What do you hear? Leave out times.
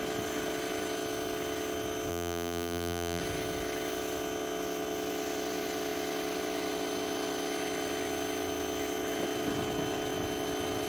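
Pressure washer running steadily, a constant mechanical hum under the hiss of the high-pressure water spray hitting the wooden fence boards.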